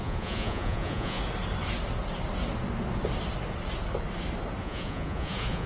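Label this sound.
bird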